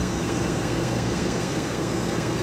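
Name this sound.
factory machinery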